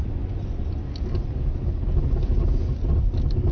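Steady low rumble of a car driving, heard from inside the cabin, with a few faint clicks scattered through it.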